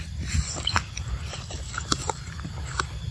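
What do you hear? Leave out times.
Macaques biting into and chewing fruit close by: scattered small crunches and wet clicks.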